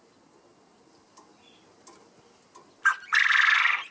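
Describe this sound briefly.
Male Japanese quail crowing its mating call.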